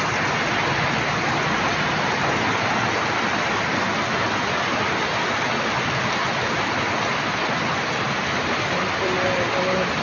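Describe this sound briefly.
Heavy tropical rain pouring onto a flooded street: a loud, steady hiss of rainfall and running water.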